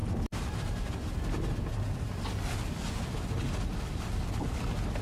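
Road noise heard from inside a vehicle driving a rough dirt road: a steady low rumble of tyres and engine, with scattered short rattles and knocks from the bumps.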